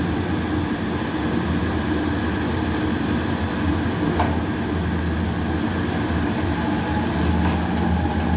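Electric-motor-driven dual-shaft shredder for hard paper-core tubes running, a steady heavy low drone of its motors and gearbox. A single sharp crack comes about halfway through.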